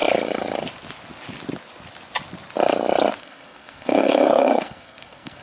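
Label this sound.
horse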